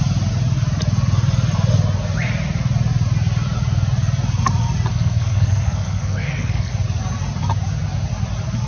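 Steady outdoor background: a continuous low rumble under a thin, steady high-pitched whine, with two short rising chirps about four seconds apart and a faint click between them.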